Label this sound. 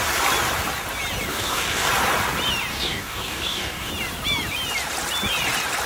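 sea waves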